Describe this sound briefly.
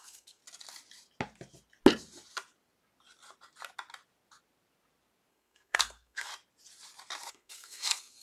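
Paper rustling and scraping with scattered clicks as a corner rounder punch is worked on the flap's corners.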